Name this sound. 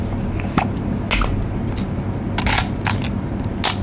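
camera shutter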